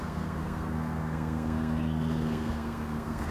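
A low, steady drone of several sustained tones over a faint hiss, cutting off abruptly near the end.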